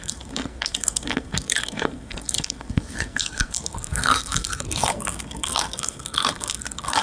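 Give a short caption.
Close-miked chewing of dried figs: sticky, chewy mouth sounds with many small crunches as the fig seeds break between the teeth.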